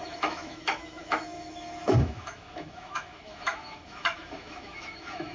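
Hammers knocking irregularly on a building site, roughly two knocks a second, with one much louder, deeper thud about one and a half seconds in.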